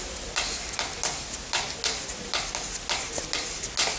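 Chalk writing on a chalkboard: a string of faint, sharp ticks at an uneven pace as each stroke of the characters is made.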